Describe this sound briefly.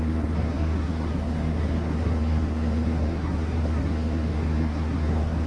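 Cessna 152's four-cylinder Lycoming O-235 engine and propeller droning steadily in flight, heard inside the small cockpit together with the rush of air over the cabin.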